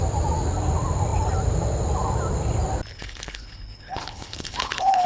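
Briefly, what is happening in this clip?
Outdoor nature ambience.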